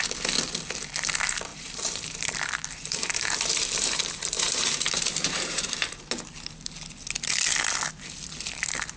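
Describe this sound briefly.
Dry, brittle soap flakes and curls being pressed, crushed and squeezed by hand, giving a continuous crisp crackling and crunching made of many small snaps.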